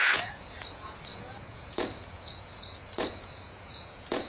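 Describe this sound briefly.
Crickets chirping in a steady, pulsing trill.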